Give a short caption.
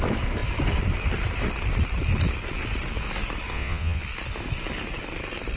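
A mountain bike rolling along a dirt trail: tyre and trail rumble with scattered clicks and rattles, under wind buffeting the microphone.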